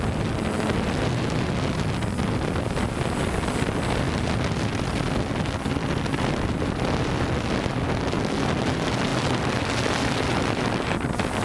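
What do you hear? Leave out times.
Multirotor camera drone's motors and propellers running steadily, with wind on the microphone.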